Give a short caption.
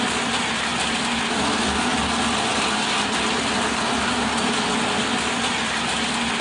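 Hornby Dublo model goods train running on tinplate track, a steady motor hum and wheel clatter.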